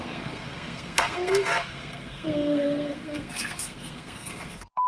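A metal utensil clinking and scraping against a dish, with a short hummed note from a child in the middle. Near the end the sound cuts out abruptly and a steady, high-pitched edit beep starts.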